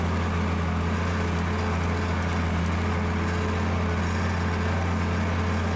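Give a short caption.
Farm tractor engine running at a steady, even speed under load while pulling a plough, heard close from the driver's seat beside the exhaust stack.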